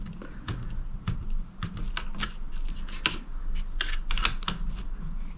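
Small self-tapping screw being driven by hand with a screwdriver into the plastic frame of a Heki Mini rooflight blind, threading into a small pilot hole: a run of irregular clicks and ticks.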